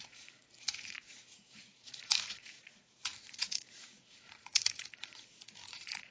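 Ceramic burrs of a stainless-steel Firebox G2 Micro pepper grinder cracking black peppercorns as it is twisted by hand, heard as faint, short crunching bursts about once a second.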